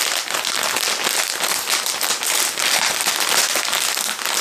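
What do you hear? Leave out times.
Clear plastic packaging bag crinkling and crackling as it is pulled open and handled, a continuous run of sharp crackles.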